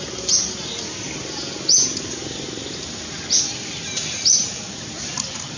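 A bird giving short high-pitched chirps, four of them a second or so apart, over a steady low hum of forest background noise.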